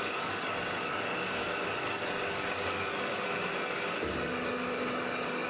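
Hydraulic hose crimping machine running: its pump motor gives a steady mechanical hum with a high whine, and the note changes about four seconds in.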